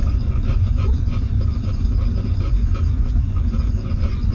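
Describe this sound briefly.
A mother dog panting in quick, even breaths over a steady low rumble.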